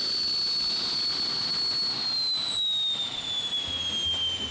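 Jet engine mounted on a Renault Twingo, running loud with a rushing noise and a high turbine whine. The whine holds steady, then falls in pitch from about two seconds in as the engine spools down.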